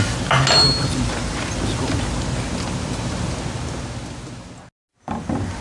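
A short, light metallic clink with a brief ring about half a second in, then faint background that drops out completely for a moment near the end, where the recording is cut.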